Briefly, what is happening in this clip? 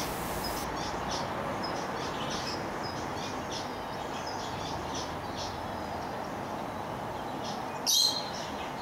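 Outdoor ambience with small birds chirping, over a steady low background rumble.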